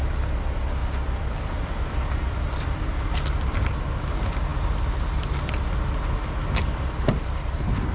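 A truck's diesel engine running steadily, a low rumble, with a few faint clicks over it.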